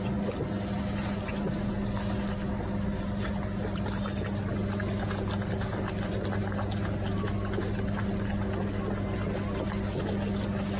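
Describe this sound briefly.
A steady low mechanical hum.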